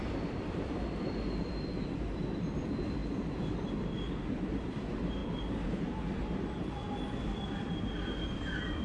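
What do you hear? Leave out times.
Passenger train wheels rolling on the rails, heard from the open rear platform of the last car: a loud, steady rumble. Faint wheel squeal comes and goes on the curving track.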